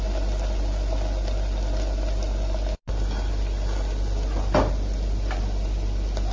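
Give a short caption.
A spatula stirring sliced onions and ginger-garlic paste as they fry in a steel pressure cooker.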